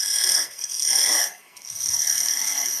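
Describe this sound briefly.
Skew chisel cutting a small wooden spindle turning on a lathe, rolling a half bead.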